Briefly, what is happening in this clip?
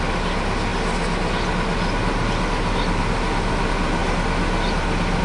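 Heavy vehicle engine running steadily at an even pitch.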